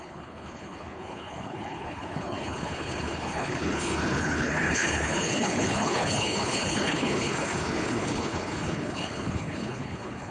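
Yellow overhead-line maintenance rail vehicle passing close by: engine hum and the rumble of steel wheels on the rails swell to a peak about halfway through, with a brief wheel squeal, then fade as it moves away, a few sharp clicks near the end.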